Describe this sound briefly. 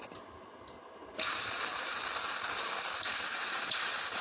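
Xlaserlab X1 400 W pulse laser welder welding steel underwater, its torch tip submerged.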